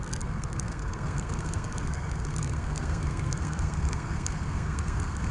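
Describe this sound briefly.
Skoda Kodiaq driving: steady tyre and wind noise, a low rumble under a bright hiss with a pattering, rain-like texture.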